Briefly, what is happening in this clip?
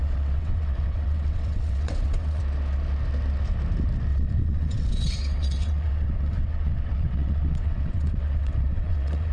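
Steady low drone of a heavy diesel engine idling, with a few sharp knocks.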